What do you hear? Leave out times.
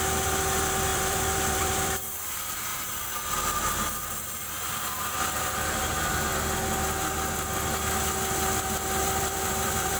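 Band sawmill running without cutting: a steady machine hum with a few steady tones, which dip briefly several times.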